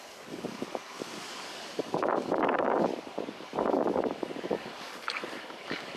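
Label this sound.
wind noise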